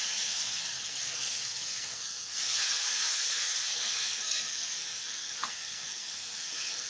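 Tomato paste hitting hot oil and fried masala in a kadhai, sizzling at once as it lands. The sizzle steps up louder about two and a half seconds in and then keeps on steadily.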